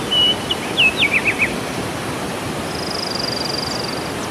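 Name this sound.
stream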